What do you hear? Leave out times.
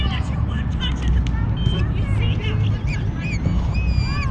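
Distant children's voices shouting and squealing over a low background rumble.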